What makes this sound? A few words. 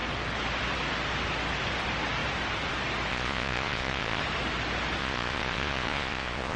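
stream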